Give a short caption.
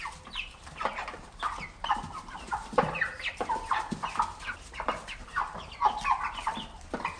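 Domestic hens clucking: many short clucks packed close together, overlapping one another.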